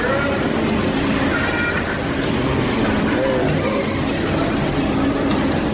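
Electric bumper cars driving around the ride floor, making a steady, dense noise, with short shouts and voices over it now and then.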